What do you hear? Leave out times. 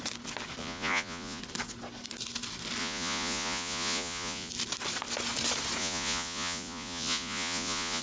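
Blocks of gym chalk crunching and crumbling as they are squeezed and broken apart in the hands, a dense crackle with a few sharper cracks. A steady low hum runs underneath.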